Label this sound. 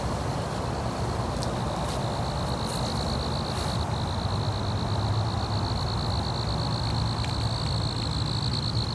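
insect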